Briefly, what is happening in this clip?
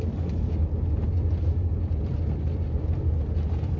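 Steady low drone of a vehicle's engine and tyres running on an unpaved gravel road, heard from inside the cab.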